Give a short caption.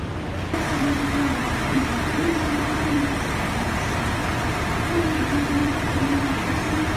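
JR Shikoku 2600 series diesel railcars standing with engines idling: a steady low drone.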